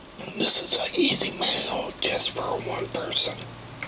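A man whispering close to the microphone in short, breathy phrases, with sharp hissing sounds on some of them.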